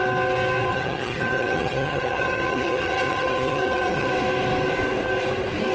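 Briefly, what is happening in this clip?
A GEU 20 diesel locomotive's chime horn sounding in long blasts.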